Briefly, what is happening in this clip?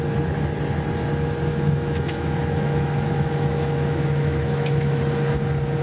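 Cabin noise of a Boeing 787 slowing on the runway after touchdown, spoilers raised.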